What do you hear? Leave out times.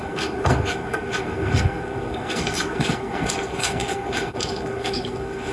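Close-miked eating: a run of small mouth clicks and smacks while chewing rice and coleslaw.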